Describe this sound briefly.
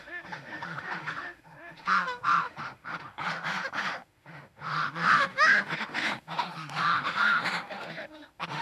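A flock of domestic white geese honking over and over, many calls overlapping in loud bursts with a few brief lulls.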